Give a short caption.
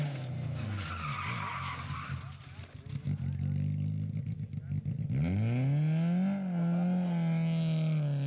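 Rally car engines revving hard through a loose dirt corner, the pitch climbing and dropping sharply again and again with gear changes and lifts off the throttle, as several cars pass in turn.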